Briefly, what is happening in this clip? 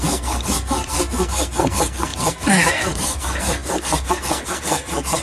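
Hand saw with fast, even back-and-forth strokes cutting through a dead conifer log, with a few louder knocks along the way.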